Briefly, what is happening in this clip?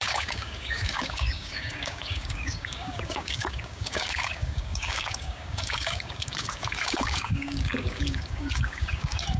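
Hands and a metal bowl splashing and sloshing in shallow, muddy water as the mud is groped and scooped for fish: many short, irregular splashes.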